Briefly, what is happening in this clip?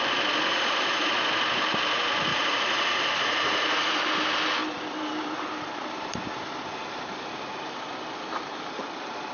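Stretched Chrysler 300 limousine idling with a steady hum.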